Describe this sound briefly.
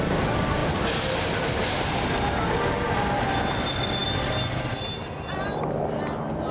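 Busy city street traffic: a city bus pulling away from its stop and cars passing, a steady, dense din of vehicles.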